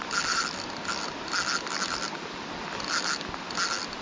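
Spinning reel buzzing in a series of short, high rasping bursts while a hooked fish is played on light line.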